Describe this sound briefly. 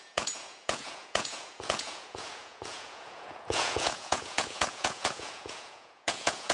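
Rapid pistol fire from a Sig Sauer P320 during a practical-shooting stage run: quick pairs and fast strings of shots with brief pauses between groups as the shooter moves between positions.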